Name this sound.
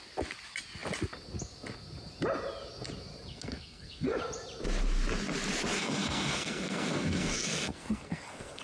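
footsteps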